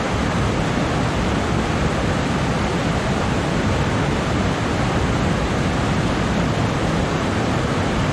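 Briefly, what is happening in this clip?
A rocky mountain stream rushing over boulders in small cascades, a loud, steady roar of water.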